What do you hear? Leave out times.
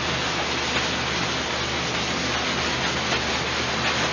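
Whiteboard duster wiping across a whiteboard in faint repeated rubbing strokes, over a steady background hiss and low hum.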